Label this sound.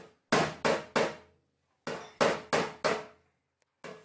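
hammer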